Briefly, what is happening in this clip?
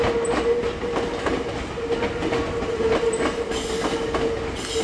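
Tokyo Metro 10000 series electric train running across pointwork, its wheels clacking over rail joints and switches again and again. A steady tone sounds under the clacking throughout.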